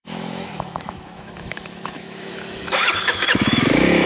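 Honda CRF300L's single-cylinder engine ticking over with a few light clicks. About three seconds in it revs up and gets louder as the bike pulls away.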